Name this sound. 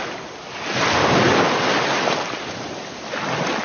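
ocean waves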